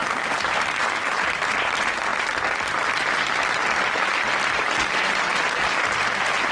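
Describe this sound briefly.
Studio audience applauding steadily.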